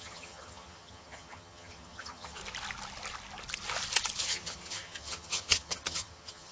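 A hooked carp splashing and thrashing in shallow water as it is pulled up to the bank, the splashing building to its loudest around the middle. Near the end come a few sharp slaps as the fish lands on the wet shore.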